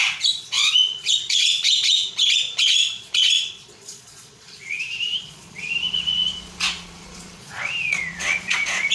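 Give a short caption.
Javan myna singing without pause: a long run of short rising whistles, clicks and harsh chattering notes.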